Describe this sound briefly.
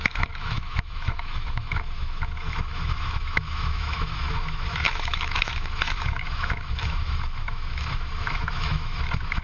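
A windsurfing board planing fast over choppy water: wind buffeting the microphone in a loud, ragged rumble over the hiss of rushing water, with bursts of spray hitting several times.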